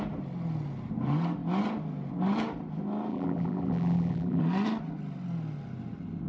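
2018 Camaro ZL1's supercharged 6.2-litre V8 revved again and again through a Corsa Extreme NPP cat-back exhaust. There are about six quick throttle blips, each rising and falling in pitch, and a slightly longer rev about two-thirds of the way in. The speakers call it brutal and nasty.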